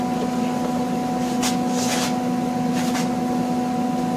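Steady electrical hum with fixed tones. Three short hissing noises come in the middle.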